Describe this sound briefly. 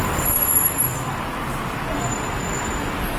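Busy city street ambience: a steady low rumble of passing road traffic.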